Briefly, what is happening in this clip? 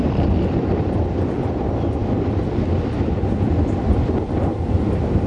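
A classic car driving: steady engine and road rumble.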